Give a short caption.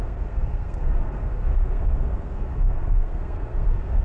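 Steady low rumble of a vehicle's engine and tyres, heard from inside the cab while driving on the road.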